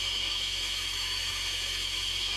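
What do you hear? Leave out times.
Sandblast gun firing slag abrasive at a rusty steel hammer head inside a blast cabinet: a steady, unbroken hiss as the rust is stripped.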